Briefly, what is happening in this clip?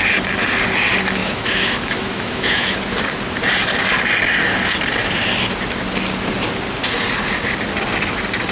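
Marker tip scratching over paper in short, uneven strokes, handwriting on a journal page.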